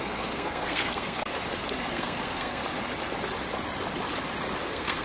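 Shallow rocky river running steadily over boulders and through a small cascade, with a few faint clicks.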